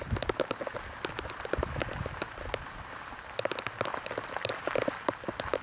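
Rain falling, heard as many irregular sharp drop taps, several a second, thinning out for a while between about one and a half and three and a half seconds in before picking up again.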